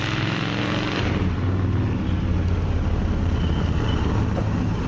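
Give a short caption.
Motorcycle engine running as the ape-hanger cruiser rides by.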